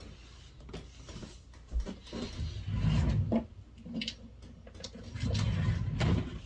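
Someone rummaging for a makeup product: faint knocks and rustling handling noise, with one sharp click about five and a half seconds in.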